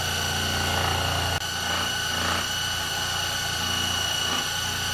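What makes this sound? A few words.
scroll saw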